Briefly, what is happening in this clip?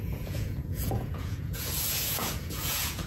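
Broom sweeping dog hair off the floor.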